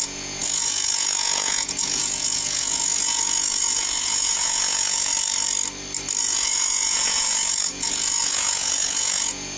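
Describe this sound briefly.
Bandsaw blade teeth being ground on a bench grinder's thin abrasive disc.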